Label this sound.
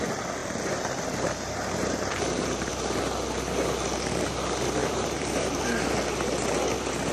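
toboggan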